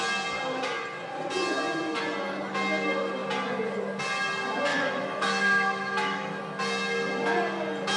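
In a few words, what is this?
temple bell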